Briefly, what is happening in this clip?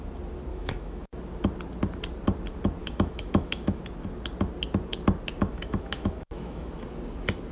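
Diamond-painting drill pen pressing resin drills onto the sticky canvas.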